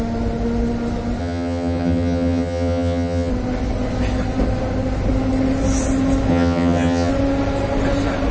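ER9M electric train running, a steady low rumble under a traction-motor whine that slowly rises in pitch as the train gathers speed. A brief click comes about five and a half seconds in.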